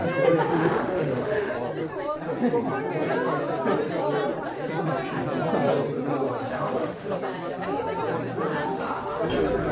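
Indistinct chatter of many guests talking at once around dining tables, with no single voice standing out, held at a steady level throughout.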